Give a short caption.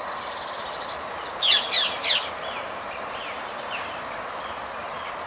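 Rose-ringed parakeets squawking.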